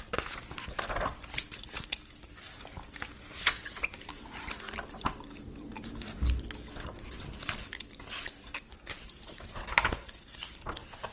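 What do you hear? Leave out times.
Close-miked chewing gum: wet smacks and sharp clicks at an irregular pace. Now and then there is the rustle of paper as word-search book pages are turned.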